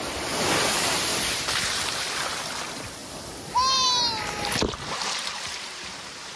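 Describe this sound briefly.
Sea surf.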